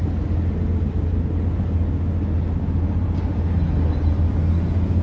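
Scania R tractor unit's diesel engine idling, a steady low drone heard from inside the cab.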